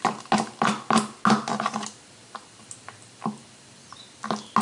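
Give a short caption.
Thick soap-and-shampoo slime being stirred with a stick in a plastic tub: irregular wet clicks and smacks in clusters, with short pauses.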